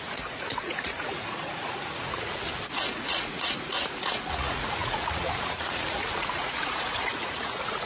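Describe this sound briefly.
River water flowing steadily.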